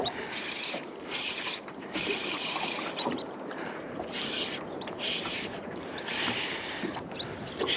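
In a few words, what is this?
fishing reel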